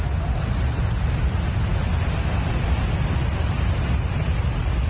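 Debris flow of mud and boulders rushing down a slope: a loud, steady rushing noise, heaviest in the low end.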